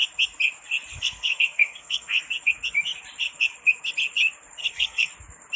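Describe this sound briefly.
Baby bulbul chirping in quick, repeated short calls, with a few sharp clicks in between.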